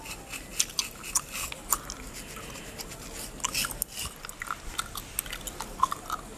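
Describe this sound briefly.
Bubblegum being chewed and cracked close to the microphone: wet chewing broken by frequent sharp snapping pops at an irregular pace.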